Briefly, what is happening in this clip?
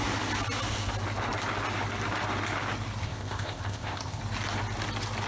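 Hel-X 13 plastic filter media pellets pouring out of a plastic bag into a filter chamber.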